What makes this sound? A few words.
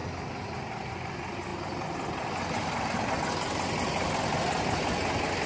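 backhoe engine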